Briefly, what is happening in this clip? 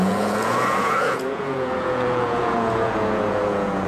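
BMW M2 Competition's twin-turbo straight-six running through an aftermarket PCW exhaust with its valves coded shut and burbles off. The engine note rises as the car accelerates away. After two abrupt changes in the sound, further drive-bys follow, with the note falling and rising again.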